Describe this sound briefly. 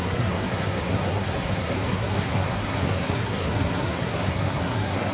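Steady low rushing noise of an Airbus A320 full flight simulator's cockpit in flight: the simulated airflow and engine sound, even throughout.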